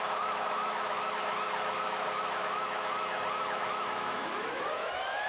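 Arena goal siren warbling rapidly over a steady horn tone and a cheering crowd, right after a home goal. Near the end a second siren winds up, rising steeply in pitch.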